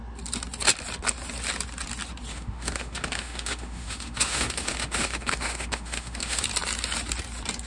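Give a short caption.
Book packaging being handled and unwrapped.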